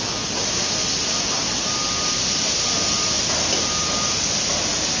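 Steady construction-site machinery noise with a warning alarm beeping repeatedly, a thin high tone that comes and goes about every second.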